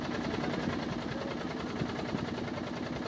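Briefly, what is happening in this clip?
Motorboat engine running steadily on board, a loud, rapid, even chugging with a steady hum.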